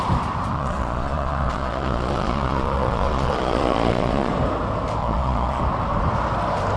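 Wind buffeting the microphone over small waves washing on shoreline rocks, with a spinning reel being cranked as a fish is reeled in. A steady noise with no break.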